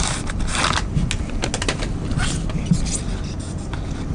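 A Panini Donruss foil trading-card pack being torn open, its wrapper crackling in quick, sharp clicks and crinkles for about three seconds. It then turns to a softer rustle as the cards are slid out.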